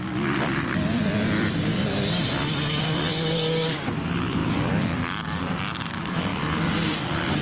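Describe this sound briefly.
2014 TM 250 two-stroke motocross bike engine revving hard and dropping back over and over as it is ridden around the track, its pitch rising and falling with each burst of throttle.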